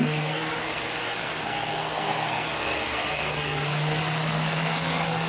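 Small indoor RC coaxial helicopter hovering, its electric motors and rotors giving a steady buzzing hum that wavers a little in pitch.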